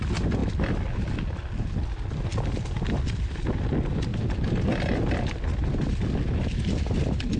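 Mountain bike ride on a dirt trail, heard from a bike-mounted action camera: wind buffets the microphone with a steady low rumble. Frequent clicks and knocks come from the bike rattling over rough ground.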